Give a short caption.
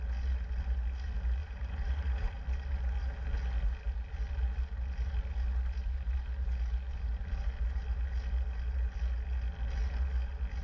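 Steady, deep wind rumble buffeting a bicycle-mounted camera's microphone while riding, mixed with road noise and car traffic.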